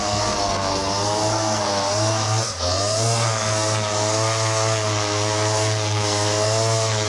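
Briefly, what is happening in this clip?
Petrol string trimmer (whipper snipper) running at high revs while cutting grass, its engine pitch wavering up and down with the throttle.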